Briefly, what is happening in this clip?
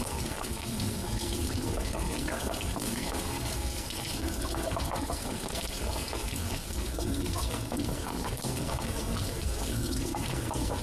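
Water trickling and splashing off a water wheel.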